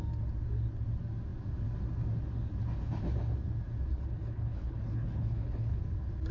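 Passenger train running at speed, a steady loud low rumble heard from inside the carriage beside the window.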